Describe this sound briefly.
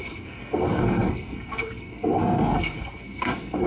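Avanti top-loading washing machine agitating a load in water.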